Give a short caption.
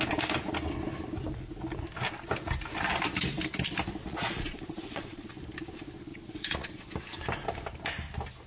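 Small sharp plastic clicks and scratchy handling noise as the two halves of a replacement plug's plastic housing are fitted and snapped together on an extension cord.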